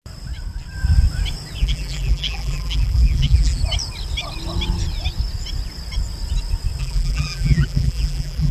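Wind buffeting the microphone in irregular gusts, over many birds calling with short chirps, busiest in the first half. A steady high-pitched whine runs behind them.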